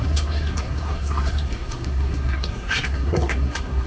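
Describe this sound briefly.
Dachshund chewing raw chicken: irregular wet clicks and crunches.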